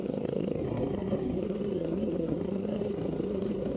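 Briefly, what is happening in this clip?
Gas Gas dirt bike engine under way, its pitch rising and falling with throttle changes and gear shifts.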